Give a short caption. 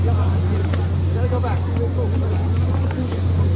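Steady low motor hum that does not change, with faint voices talking in the background.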